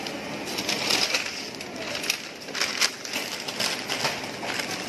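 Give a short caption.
Handling noises at a shop counter: irregular rustles and clicks of plastic packaging and items being moved, over a steady background din.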